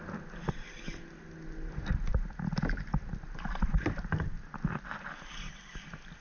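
Irregular knocks and splashes as a small sunfish is reeled in on a spinning rod beside a plastic kayak. The knocks come thickest in the middle, with the loudest about three and a half seconds in.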